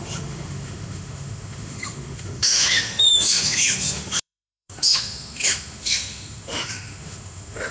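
Monkeys screaming during a fight: loud shrill shrieks break out about two and a half seconds in, then continue as a string of short screams roughly twice a second after a brief dead gap. A steady high insect whine runs underneath.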